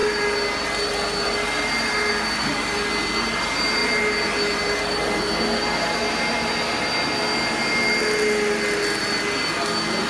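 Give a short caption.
Oreck XL upright vacuum cleaner running steadily while it is pushed over carpet: a constant motor whine with a steady high tone over the rush of suction.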